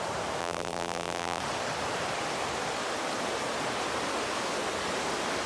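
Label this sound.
river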